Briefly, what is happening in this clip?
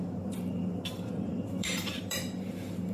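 Metal fork clinking and scraping against a bowl while noodles are eaten, in irregular sharp clicks. A steady low hum runs underneath.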